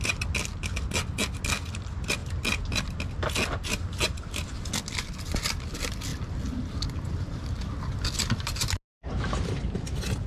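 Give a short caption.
Kitchen knife scraping the scales off a whole fish on a wooden board.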